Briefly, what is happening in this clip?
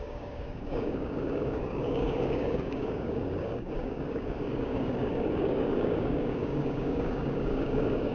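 Steady rolling noise of a board riding over pavement, with wind rumbling on the microphone.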